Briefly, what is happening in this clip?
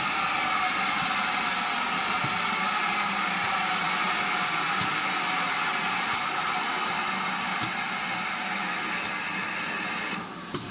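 Steam-hauled train, GWR Manor-class 4-6-0 No. 7822 'Foxcote Manor' with its carriages, slowing into a station with a long shrill squeal of several tones falling slightly in pitch.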